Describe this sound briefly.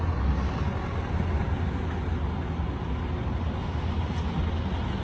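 Steady low rumble of a car heard from inside the cabin.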